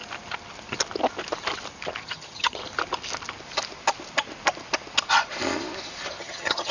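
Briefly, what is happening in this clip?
Close rustling and crackling of a leafy fruit-tree branch being handled as ripe fruit is picked by hand, a dense run of short clicks and snaps.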